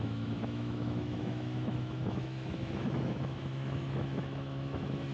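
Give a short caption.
Motorcycle engine running steadily while riding.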